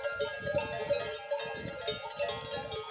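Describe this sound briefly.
Many camel bells jangling and clanking together without a break as a herd of camels walks.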